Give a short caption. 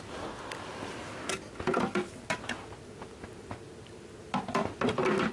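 Hollow plastic clunks and rattles in four short clusters as the Crane elephant ultrasonic humidifier's plastic water tank and base are handled, over a faint steady background.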